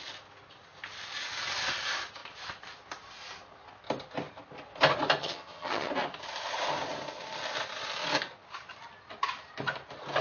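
Foil-faced heat-insulation sheet crinkling and rustling as it is pressed and smoothed by hand onto the underside of a car bonnet, with scattered sharp clicks.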